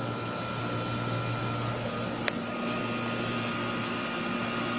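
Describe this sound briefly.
Outdoor air-conditioner condenser unit running in cool mode: a steady hum from the compressor and condenser fan with a few held tones over a low drone.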